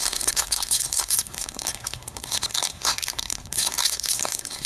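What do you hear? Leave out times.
Wrapper of a 2015 Certified football card pack being torn open and crinkled by hand.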